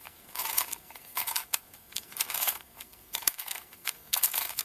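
Plastic twisty-puzzle cube (Crazy 3x3x3 Plus Venus) being turned by hand, its layers clicking and clattering in a run of separate quick turns as a corner-cycling move sequence is carried out.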